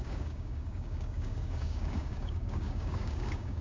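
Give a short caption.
Steady road and engine rumble inside a moving Toyota Innova's cabin.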